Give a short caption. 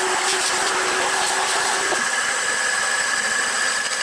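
Metal-working lathe running steadily with a wooden cylinder spinning in it and its tool cutting the wood: a steady motor and gear whine with the hiss of the cut.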